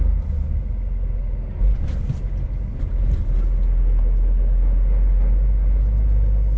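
Scania S500 truck's diesel engine running at low speed, a steady low drone heard from inside the cab. About one and a half seconds in comes a single loud thump as the truck rolls over a speed bump. The engine note shifts about three seconds in and then holds steady.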